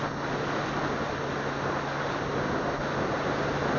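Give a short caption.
Seawind seaplane in flight, heard from a camera on board.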